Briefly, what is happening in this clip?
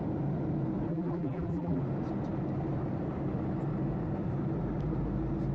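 Aircraft cabin noise at cruise: a steady drone of engines and rushing air with a constant hum.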